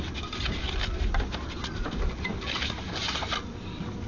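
Light clicks and scrapes of gloved hands pulling string around the necks of soil-filled plastic bottles in a bottle-brick wall, with a short scratchy rustle about three seconds in.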